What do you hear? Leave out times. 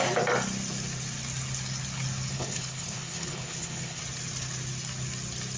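Sliced shallots sizzling as they fry in hot oil and margarine in a metal wok, stirred with a metal spatula that scrapes and clicks against the pan.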